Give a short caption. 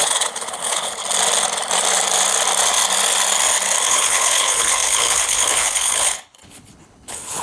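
Antique hand-crank wooden massage tool being cranked, its internal gear mechanism running with a noisy whir. It comes in three runs with brief pauses.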